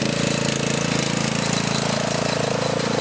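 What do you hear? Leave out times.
Ride-on lawn mower engine running hard as the mower climbs a grass slope and drives past.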